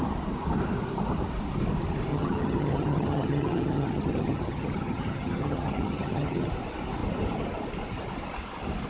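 Thunder rolling for several seconds, a long low rumble that comes in at the start and eases off near the end, over torrential rain.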